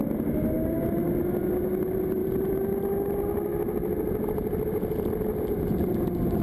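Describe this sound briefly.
Zero FX electric motorcycle underway: wind rushing over the microphone and road noise.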